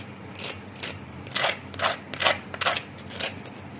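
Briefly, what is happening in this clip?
Steel fork tines scraping across the crisp fried crust of an aloo tikki (potato patty).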